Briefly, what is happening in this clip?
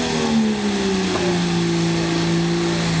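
Diesel pickup pulling a sled at full throttle.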